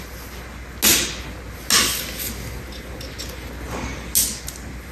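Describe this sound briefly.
A handful of sharp knocks and clicks at irregular intervals, about five in all: household objects being handled and set down.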